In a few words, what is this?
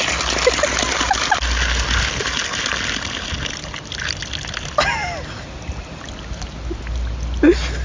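running water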